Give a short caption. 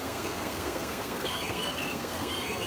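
A river flowing steadily, with many small birds chirping over it in short, quick calls.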